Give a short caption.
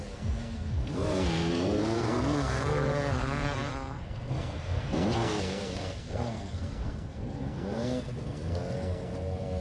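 Several motocross bike engines racing, overlapping as they rev up and down through the gears.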